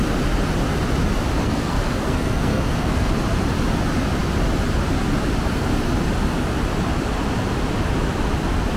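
Kegon Falls' steady roar of falling water: an even, unbroken rush, heaviest in the low end.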